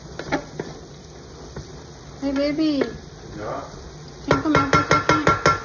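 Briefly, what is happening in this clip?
Diced onion, carrots and peas sizzling steadily in a frying pan as the added water cooks off, with occasional sharp clicks of a wooden spoon against the pan while stirring.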